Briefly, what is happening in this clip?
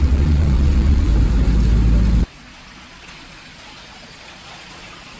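Rain on a car's windows and body heard from inside the cabin, over a deep rumble of the moving car; it is loud and steady.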